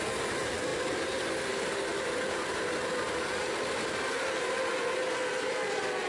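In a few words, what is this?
motorcycle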